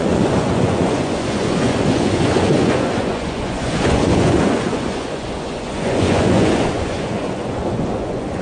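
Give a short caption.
Ocean surf.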